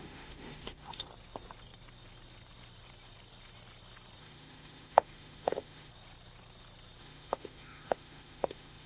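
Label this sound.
horse hooves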